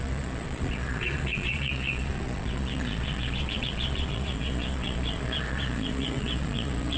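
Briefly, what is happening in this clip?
Birds calling with scattered short chirps over a steady low background rumble.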